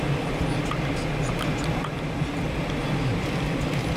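Car interior noise while driving slowly: a steady low engine and road rumble, with a few light clicks about one to two seconds in.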